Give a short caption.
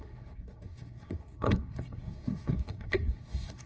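Hands working a plastic air-intake hose and its clamp loose in an engine bay.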